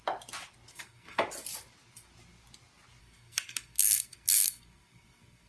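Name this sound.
ratchet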